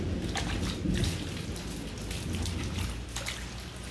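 Rain falling on wet ground, with scattered close drops splashing. A low thunder rumble dies away over the first second or so.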